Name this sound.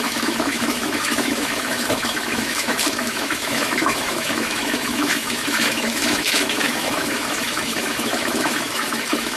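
water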